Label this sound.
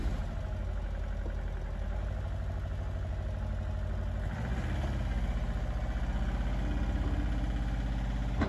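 dumper engine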